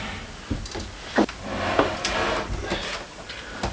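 A few soft knocks and scuffs as a heavy metal battery cabinet is rocked and shifted by hand on a plywood floor.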